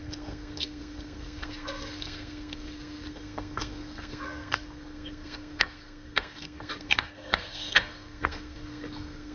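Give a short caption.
Close-miked eating sounds: chewing, lip smacks and wet mouth clicks as meat is picked off a fried chicken leg bone and eaten from the fingers.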